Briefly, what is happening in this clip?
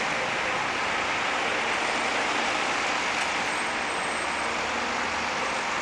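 Steady road traffic noise of cars passing close by, with the even hum of running engines.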